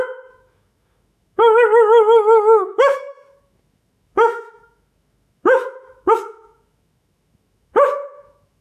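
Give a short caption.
A dog barking.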